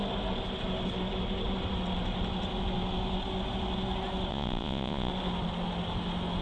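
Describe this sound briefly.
Radio-controlled scale truck driving.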